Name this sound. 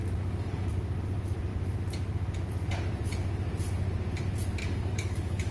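diesel train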